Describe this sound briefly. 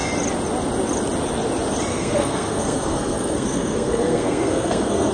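Outdoor ambience.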